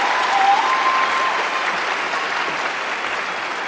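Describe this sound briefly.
Audience applause that dies away steadily.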